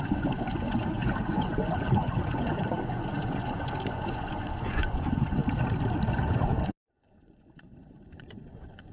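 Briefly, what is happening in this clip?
Muffled underwater noise picked up by a diving camera: a steady rush of water with gurgling.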